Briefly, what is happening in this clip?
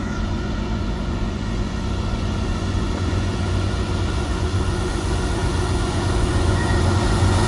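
Diesel freight locomotives approaching with a steady low engine drone that grows louder throughout.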